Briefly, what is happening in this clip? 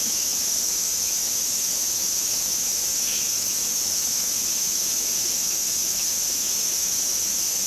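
Steady high-pitched chorus of insects, such as crickets, with a few brief fainter sounds scattered through it.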